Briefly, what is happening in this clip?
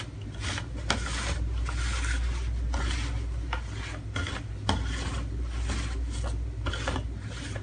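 Surgical gown fabric rustling and swishing as it is handled and folded, in irregular strokes with a few sharp light ticks, over a steady low hum.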